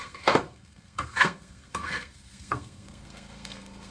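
Spatula scraping and tossing fried rice in a very large wok, about five strokes in the first three seconds; after that only a steady low hum remains.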